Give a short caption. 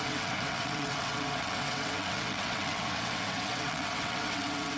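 International Harvester tractor's engine running steadily under load, driving a forage harvester that chops standing corn into silage. It makes an unbroken mechanical drone with several held tones.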